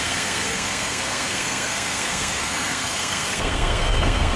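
Jet engine, the SR-71's Pratt & Whitney J58, running with a steady rushing hiss. About three and a half seconds in, it cuts to a deeper, louder rumble.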